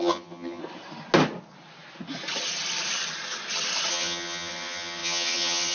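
A sharp knock about a second in, then a kitchen faucet running steadily, filling a container with water for the rice cooker. The flow grows louder a little past four and a half seconds in.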